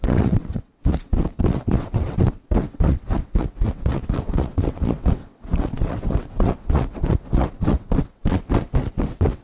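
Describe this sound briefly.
Long nails scratching fast and hard through hair against the scalp.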